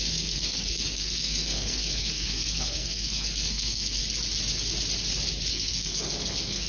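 Edible-nest swiftlets twittering in a dense, steady chorus of high, thin chirps.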